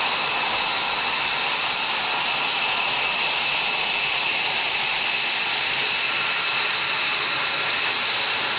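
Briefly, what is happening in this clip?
Lockheed Martin F-22 Raptor's twin Pratt & Whitney F119 turbofan engines running at taxi power: a steady jet whine of several high tones over a hiss.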